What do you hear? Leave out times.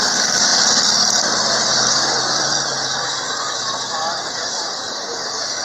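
Tracked armoured vehicle driving past, its tracks squealing over the sound of the engine.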